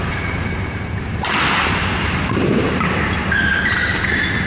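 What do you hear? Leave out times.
Badminton doubles rally: sharp racket strikes on the shuttlecock.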